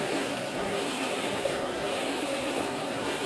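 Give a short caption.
UV flatbed printer running with a steady mechanical hum.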